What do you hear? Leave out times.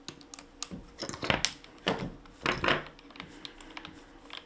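Small metal parts clinking.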